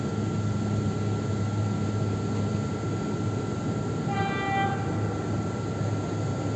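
Electric commuter train sounding its horn in one short blast about four seconds in, over a steady low rumble.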